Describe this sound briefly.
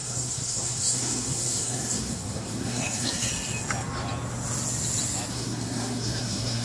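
Distant radio-controlled model airplane's motor and propeller droning steadily, growing gradually louder as the plane comes closer.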